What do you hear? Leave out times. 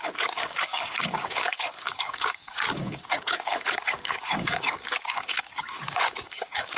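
Giant panda crunching and chewing a fresh bamboo shoot.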